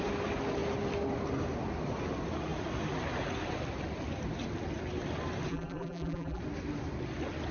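Small waves washing and breaking along a river's gravel shoreline, a steady wash of water with wind on the microphone.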